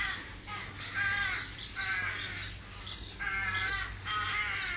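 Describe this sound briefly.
Many birds calling at once: a dense run of quick high chirps and warbles, mixed with harsh crow-like cawing calls.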